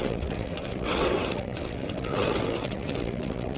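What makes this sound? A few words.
breathing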